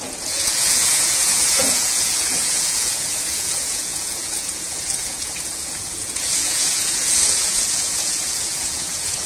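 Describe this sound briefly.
Parboiled julienned carrot and beetroot sizzling as they shallow-fry in oil in a frying pan.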